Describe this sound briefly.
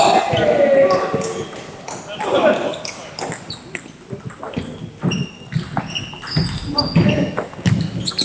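Table tennis ball clicking off bats and table in quick rallies, echoing in a large sports hall, with indistinct voices around.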